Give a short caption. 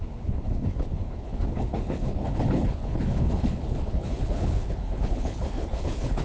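Electric multiple-unit (EMU) suburban train running at speed, heard from inside at an open window: steady rumble and rushing air with wheels clattering over rail joints.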